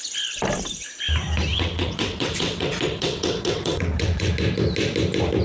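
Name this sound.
knocking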